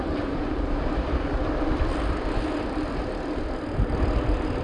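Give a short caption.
Mountain bike rolling along an asphalt street.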